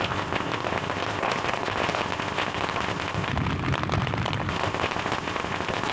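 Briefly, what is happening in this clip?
Rain pattering on a rain fly just overhead, heard from underneath: a dense patter of individual drop hits on the fabric. A low rumble swells and fades a few times beneath the patter.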